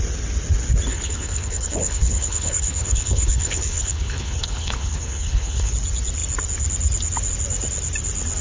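A high-pitched insect trill, pulsing steadily, breaks off briefly about three and a half seconds in and again near the end, over a low rumble.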